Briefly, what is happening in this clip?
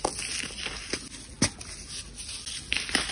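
Dry clumps of baking soda mixed with sand crunching and crumbling between fingers: a dense run of small crackles and gritty crunches.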